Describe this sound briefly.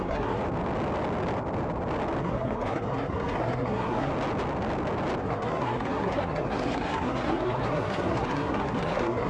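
Car driving at highway speed, heard from inside the cabin: loud, steady rushing road and wind noise.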